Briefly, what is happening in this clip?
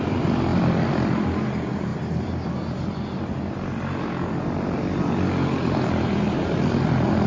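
A pack of quarter midget race cars with Briggs & Stratton Animal single-cylinder engines running at racing speed around a small oval, a steady buzzing drone that swells and fades as the cars come past.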